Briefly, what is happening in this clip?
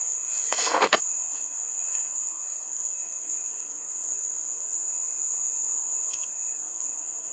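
Cricket trilling in one steady, high-pitched buzz without a break; the uploader identifies the loud buzzing insect as a mole cricket.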